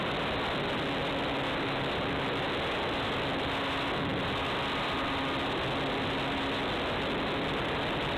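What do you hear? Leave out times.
Multiplex Gemini RC biplane's motor and propeller droning steadily in flight, heard from a camera riding on the plane, with heavy wind rush over it; the drone's pitch wavers slightly as the plane manoeuvres.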